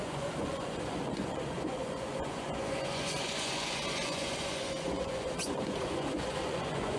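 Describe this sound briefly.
Car driving on a wet road, heard from a dashcam inside the car: steady road and tyre noise.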